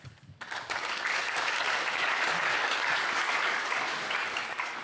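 Audience applauding, starting suddenly about half a second in and tapering off near the end.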